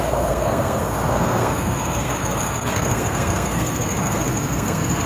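Steady rushing outdoor noise at night, with a faint, rapid high-pitched pulsing from about one and a half seconds in that lasts about three seconds.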